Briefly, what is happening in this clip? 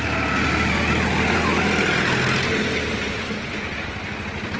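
Tractor diesel engine running steadily at low revs.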